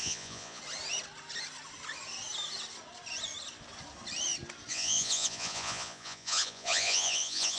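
Radio-controlled off-road cars' electric motors whining, several at once, the pitch repeatedly rising and falling as they accelerate and brake around the track. There is a brief clatter of knocks near the end.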